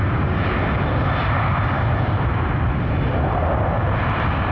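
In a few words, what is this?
jet engine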